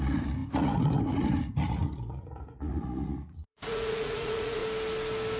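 A rough roar in several pulses that cuts off about three and a half seconds in. After a brief silence comes loud, even TV-static hiss with a single steady tone running under it.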